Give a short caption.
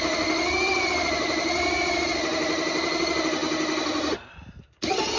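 Cordless drill driving a hole saw through drywall and into the plywood behind it. The motor runs steadily under load, its pitch wavering as it bogs and recovers.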